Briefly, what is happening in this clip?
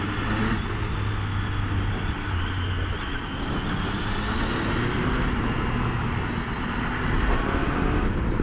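Triumph Tiger 800 motorcycle's three-cylinder engine running under way, with wind noise over the camera's microphone. The engine pitch rises and falls several times with throttle and gear changes.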